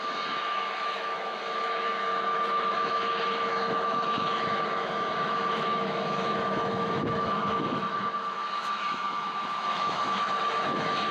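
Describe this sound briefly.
Airbus A321neo's twin Pratt & Whitney PW1100G geared turbofans at taxi power: a steady whine over a jet rush, growing louder as the airliner taxis toward the listener.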